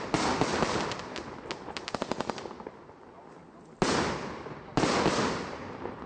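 1897 Golden Salute firework firing shot after shot: two loud bangs at the start, then two more about three and a half and four and a half seconds in. Each pair of bangs is followed by a rapid run of crackling pops that dies away.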